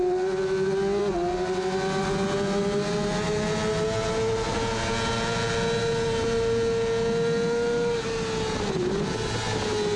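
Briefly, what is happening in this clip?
Kawasaki ZX-6R 600 cc inline-four race engine at high revs, heard from on the bike, with wind rush. The pitch climbs slowly and dips briefly at gear changes a few times.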